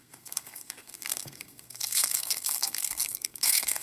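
A foil Pokémon booster pack wrapper crinkling and tearing open, starting faintly and becoming loud and dense about halfway through. The wrapper is shredding as it tears.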